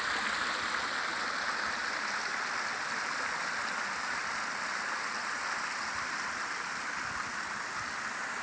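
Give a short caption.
Creek water running and splashing over a low rock ledge in small cascades.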